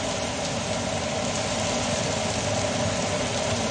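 Diced onion and garlic sizzling in oil in a stainless Instant Pot insert as they are stirred with a wooden spoon, over a steady mechanical hum.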